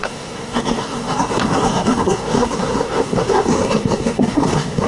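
Inlaid nib of a 1960s Sheaffer Skripsert fountain pen writing on lined paper: faint, irregular scratches of short pen strokes as a line of words is written.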